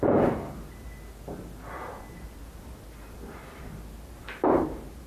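A lifter working a 28 kg kettlebell through a one-arm long cycle (clean and jerk): two sharp, short sounds of effort and movement, one just after the start and one near the end, with fainter ones between.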